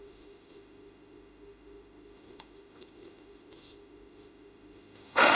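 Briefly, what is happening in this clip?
Small handling sounds.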